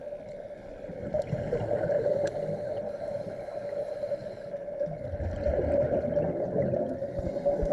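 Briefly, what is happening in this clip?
Underwater sound of scuba divers breathing out through their regulators.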